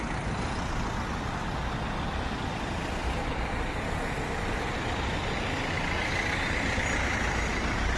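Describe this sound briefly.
Slow queue of traffic: car engines running as the vehicles crawl past, with steady road noise.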